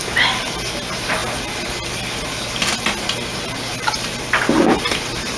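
Gloved hands handling a glass jar of oil-soaked herbs over a cloth milk bag in a stainless-steel strainer and bowl: scattered light clinks and knocks of glass and metal, with a louder knock about five seconds in.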